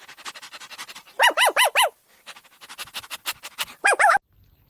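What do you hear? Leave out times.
A small dog yelping and yipping over runs of light rapid tapping.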